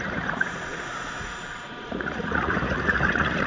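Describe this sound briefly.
Scuba diver breathing through a regulator underwater.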